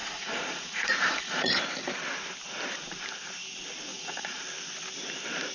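A few light knocks, then one sharp metallic clink with a brief ring about one and a half seconds in.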